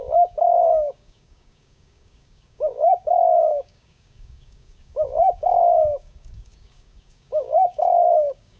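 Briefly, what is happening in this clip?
Spotted dove cooing.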